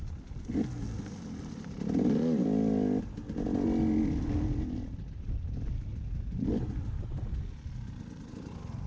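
Dirt bike engine riding a trail, its pitch rising and falling as the throttle is worked. It revs louder a couple of seconds in, with short throttle blips near the start and near the end.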